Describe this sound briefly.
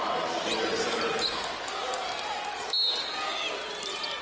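Basketball arena ambience: a steady crowd murmur with a basketball bouncing on the hardwood court.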